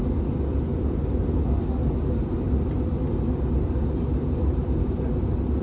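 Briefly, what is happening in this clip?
Steady, deep rumble inside the cabin of an Airbus A320-214 in descent: airflow over the fuselage mixed with the drone of its CFM56 turbofan engines.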